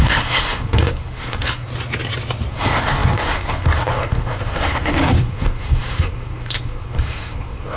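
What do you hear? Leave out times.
Scattered clicks of typing on a computer keyboard, with a few louder knocks of cardboard boxes being handled and set down.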